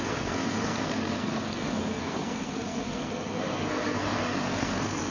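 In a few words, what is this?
go-kart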